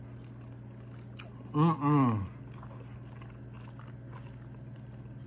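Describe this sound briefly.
A person chewing a cooked mussel with the mouth closed.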